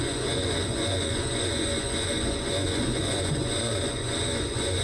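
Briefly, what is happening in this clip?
Boat engine running with a low rumble underneath.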